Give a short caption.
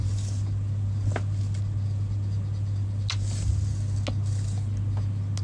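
Close-miked kisses.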